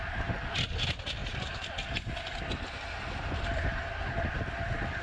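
Wind rushing over the microphone of a camera on a road bike ridden at about 28 mph in a racing pack, mixed with tyre and road noise, with a few brief clicks about half a second in.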